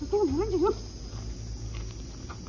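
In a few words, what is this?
vocal cry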